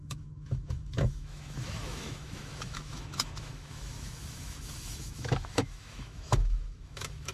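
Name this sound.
car interior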